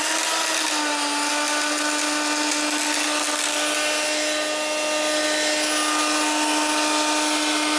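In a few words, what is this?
router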